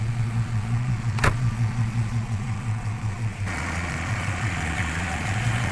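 Rover 3.5-litre V8, rebuilt with a performance cam, idling steadily with an even low pulse. A sharp click comes about one and a half seconds in, and a little past the middle the sound turns brighter and hissier as the bonnet comes open.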